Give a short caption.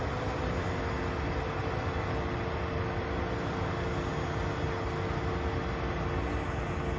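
John Deere S780 combine harvester's diesel engine running steadily, a low rumble under a steady multi-tone whine.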